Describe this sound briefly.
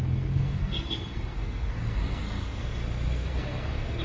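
Street traffic: motor vehicles running close by, making a steady low engine rumble.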